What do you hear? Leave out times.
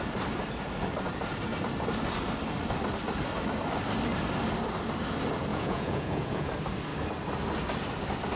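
Passenger coaches of a Pakistan Railways express rolling past close by, gaining speed, their wheels clattering over the rail joints.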